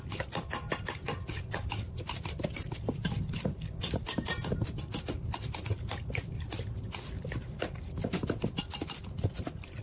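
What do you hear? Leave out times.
Metal spoon clinking and scraping against a stainless steel mixing bowl while stirring ceviche.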